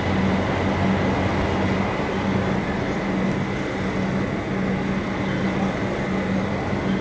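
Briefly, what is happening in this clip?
Steady low engine hum over street noise.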